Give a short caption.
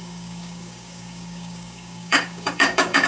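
A steady low hum.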